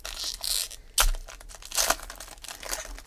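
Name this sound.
foil wrapper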